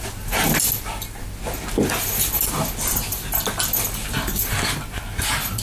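A Sprocker puppy and another dog play-fighting: a run of scuffles and short dog noises, loudest about half a second in.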